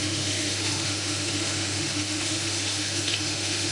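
Fish frying in hot oil in a pan, a steady sizzle with a couple of small pops about three seconds in, over a steady low hum.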